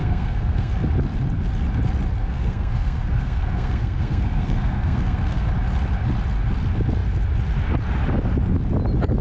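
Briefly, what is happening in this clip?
Wind buffeting the microphone and rolling noise while riding an ICE Sprint X 26 recumbent trike along a road.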